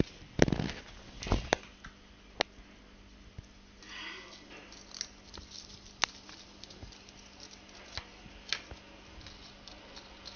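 Red-fronted kakariki working at a peanut in its shell: irregular sharp pecking taps and shell crackles, with a few louder knocks as the nut is banged against the countertop, the heaviest about half a second in.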